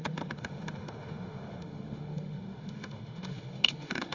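A steady low hum inside the car, with scattered light clicks from hands and a pry tool working the dashboard's plastic stereo panel, and one sharper click near the end.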